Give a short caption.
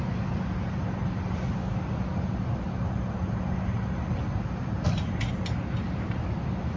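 Mack MRU garbage truck's diesel engine running steadily with a low hum.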